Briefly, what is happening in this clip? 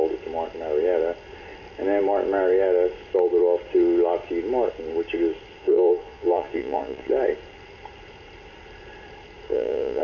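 Speech only: a person talking in short phrases with brief pauses.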